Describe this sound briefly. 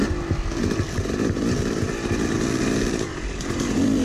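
Yamaha YZ250 two-stroke dirt bike engine being ridden hard over rough trail, its pitch rising and falling rapidly as the throttle is opened and closed again and again.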